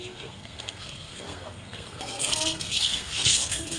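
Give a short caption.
A chicken calling from the yard.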